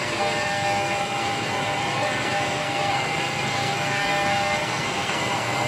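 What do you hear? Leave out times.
Passenger train rolling slowly past: steady running noise with a constant high whine.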